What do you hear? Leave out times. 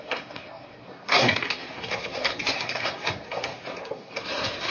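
Rod table hockey game in play: the metal control rods rattling as they are pushed, pulled and spun, with the figures and puck clacking against each other and the boards in a dense run of quick clicks and knocks.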